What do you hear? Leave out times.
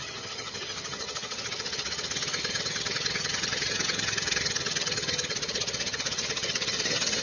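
Homemade miniature steam traction engine running at full steam pressure, its exhaust beating rapidly and evenly with a hiss of steam. It grows steadily louder as the engine drives closer.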